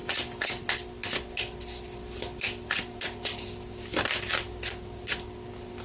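Tarot cards being shuffled by hand: a faint, irregular run of soft card flicks and snaps.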